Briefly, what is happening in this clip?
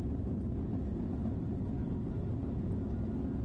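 Steady low roar inside the cabin of an Airbus A340-300 climbing after takeoff: its four CFM56 turbofan engines and the rush of air over the fuselage, even and unchanging.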